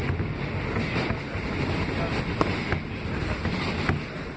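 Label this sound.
subway train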